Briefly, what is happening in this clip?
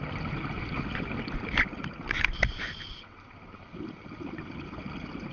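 Scuba diver breathing through a demand regulator, heard underwater.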